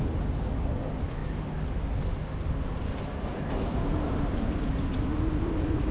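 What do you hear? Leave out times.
Wind rumbling on a bicycle-mounted camera's microphone during a ride along city streets, with road traffic and passing cars.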